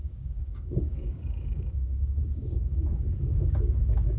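Steady low rumble of a small car's engine and tyres heard from inside the cabin while it drives slowly, with a few faint clicks and a brief faint high tone about a second in.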